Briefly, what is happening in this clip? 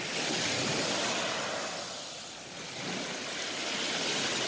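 Small Black Sea waves breaking and washing up a sand beach.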